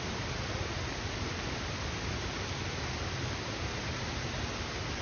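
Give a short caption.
Small waterfall: water spilling over a rock ledge and splashing into a foaming pool below, a steady, even rush.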